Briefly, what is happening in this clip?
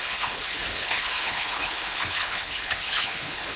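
Chili-paste and butter sauce sizzling in a large wok while a spatula stirs and scrapes it around the pan, a steady sizzle broken by scattered scrapes.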